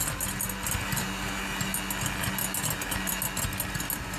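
Electric hand mixer running steadily, its beaters whisking egg whites and sugar into a foam in a glass bowl: a steady motor hum with fast, irregular clicking of the beaters against the glass.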